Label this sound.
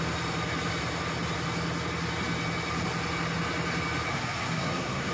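machine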